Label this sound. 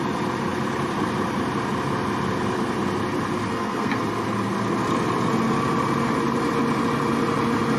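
tractor engine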